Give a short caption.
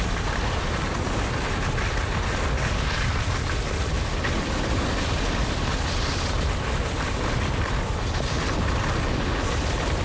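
Wind buffeting the microphone in a steady, loud rumble during a downhill ski run, over the hiss of skis sliding on snow.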